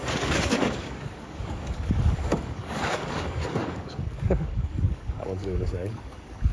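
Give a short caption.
Wind rumbling on the phone's microphone at the waterside.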